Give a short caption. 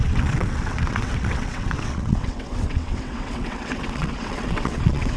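Wind buffeting a rider-mounted action camera on a mountain bike descending a gravel trail, with tyres crunching over loose stones and the bike rattling in scattered short clicks.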